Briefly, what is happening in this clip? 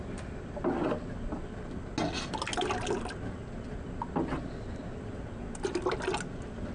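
Tomato juice scooped with a metal cup and poured into a strainer bag over a pot.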